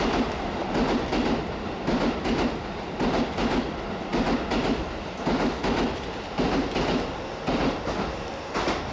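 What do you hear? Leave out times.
Two Keisei electric commuter trains passing at about 60 km/h, one after the other. First a 3700-series train runs by with a steady rumble.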